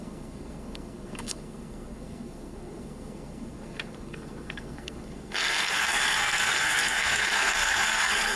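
Small electric motor of a 1973 Mattel Electric Hog toy motorcycle running in the hand, its drive gear spinning the rear tire. It starts suddenly about five and a half seconds in and runs for about three seconds before stopping. Before it, a few light clicks as the toy is handled.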